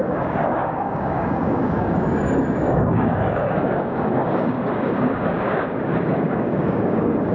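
Blue Angels Boeing F/A-18 Hornet jets flying overhead in formation: a steady, loud jet-engine roar.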